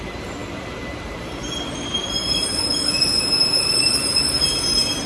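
BTS Skytrain electric train pulling into an elevated station platform, its steady rumble on the rails joined about two seconds in by thin, high squealing tones from the wheels and running gear.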